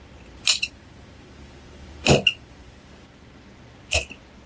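Large tailor's shears cutting through suit-jacket wool along the armhole curve: three sharp snips about a second and a half to two seconds apart, then a fainter fourth near the end.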